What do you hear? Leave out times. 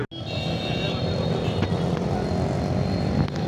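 Steady city traffic noise heard from a moving bicycle: passing cars and autorickshaws.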